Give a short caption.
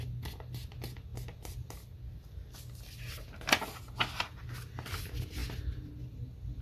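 Sheets of one-sided origami paper being handled, folded in half diagonally and creased by hand: faint, irregular rustling and crinkling with many short crackles.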